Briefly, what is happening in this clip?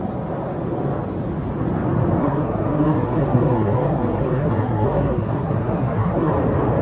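Jet engines of an Emirates Airbus A380 passing low overhead on approach with its landing gear down.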